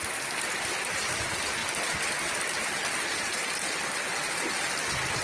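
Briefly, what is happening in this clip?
Heavy rain falling steadily on roofs and foliage.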